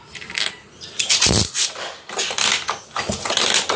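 Metal clinking and rattling of a spark plug socket and extension being handled and lifted off the spark plug: one loud clink about one and a half seconds in, then a quicker run of small clinks toward the end.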